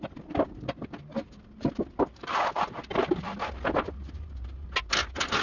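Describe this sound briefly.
Irregular clanks, knocks and scrapes of metal parts, tools and gear being handled, set down and shifted about.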